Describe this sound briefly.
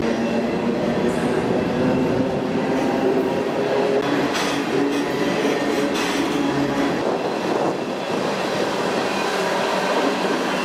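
Moving freight train heard from aboard one of its cars: a loud, steady rattle and rumble of wheels on rail, with frequent metallic clanks.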